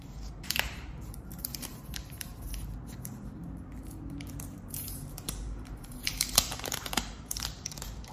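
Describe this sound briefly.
Paper instruction leaflet being folded and handled.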